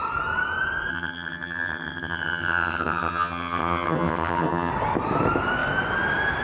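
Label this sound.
siren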